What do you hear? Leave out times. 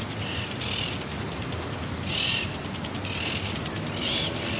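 Lawn sprinkler spraying: a steady hiss of water with a rapid, fine ticking, and short, irregular bursts of sharper spray noise throughout.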